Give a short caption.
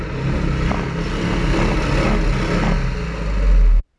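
Gator-Tail GTR surface-drive mud motor running under load, its prop churning through mud and shallow water. The drone is steady.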